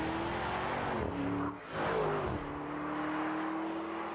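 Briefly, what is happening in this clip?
Audi SQ8's V8 engine accelerating and driving past, its pitch rising and falling over tyre and road noise, in several segments joined by abrupt cuts.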